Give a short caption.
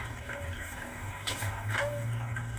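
Metal mesh strainer of boiled sweet corn knocking and clinking against a stainless steel bowl a few times.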